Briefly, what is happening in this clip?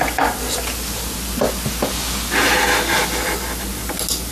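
A few faint clicks and taps in small scattered clusters.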